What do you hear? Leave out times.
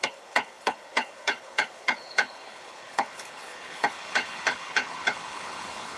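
Rubber mallet striking the lower unit of a 1996 Mercury 115 hp two-stroke outboard to knock the stuck gearcase loose from the midsection.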